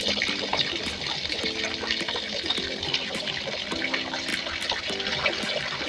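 Water tap running in a steady stream, with wet clothes being scrubbed and sloshed by hand in a plastic basin of water, giving many small splashes.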